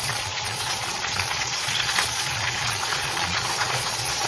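Pomfret fish pieces deep-frying in hot oil: a steady sizzle with frequent small crackling pops.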